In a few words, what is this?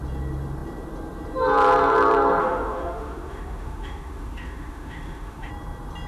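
train horn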